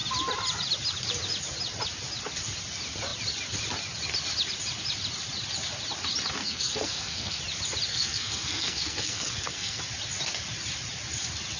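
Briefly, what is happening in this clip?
Backyard chickens clucking amid small scratching sounds.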